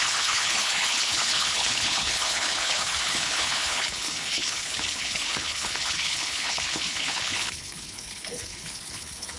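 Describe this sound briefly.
Whole peacock razor wrasse deep-frying in hot oil in a wok, a steady loud sizzling. The sizzle changes level abruptly several times.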